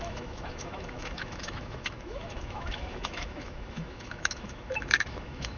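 Close-up eating of cooked crab by hand: chewing and sucking meat from the shells, with scattered small clicks and cracks of crab shell, a few louder ones near the end.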